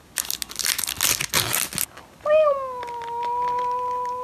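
A trading-card pack's wrapper torn open with a loud crinkling rip lasting under two seconds. It is followed by a long cry held at one pitch for over two seconds, starting a little higher and dropping to a steady note.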